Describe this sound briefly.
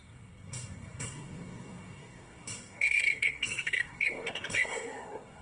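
Orange-headed thrush singing.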